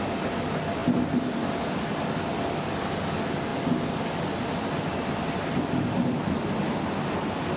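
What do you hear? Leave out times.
Water churning in an apple washing machine's tank: a steady, even rushing of agitated, bubbling water with apples tumbling through it.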